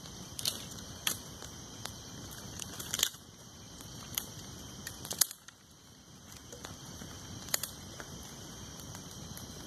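Wood campfire crackling, with sharp pops every second or so, the loudest about five seconds in, over a steady high-pitched hiss.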